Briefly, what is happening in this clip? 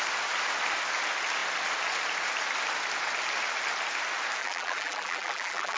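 Studio audience applauding.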